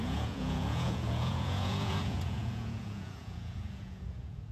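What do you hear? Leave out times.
Off-road race vehicle's engine revving hard in repeated bursts, its pitch rising and falling.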